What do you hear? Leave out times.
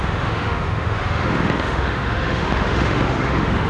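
Bell Boeing CV-22 Osprey tiltrotor with its rotors in helicopter mode, hovering low and landing.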